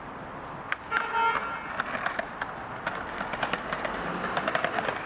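Skateboard wheels rolling on stone paving, a sharp knock about a second in, then the metal trucks grinding along a concrete ledge with a rough, clattering scrape, ending in a sharp smack near the end.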